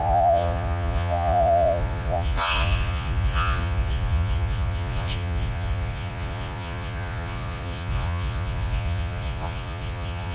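Dove cooing, a few arching calls, then a single sharp knock with a short metallic ring about two seconds in. Faint high chirping runs on after it over a steady low rumble.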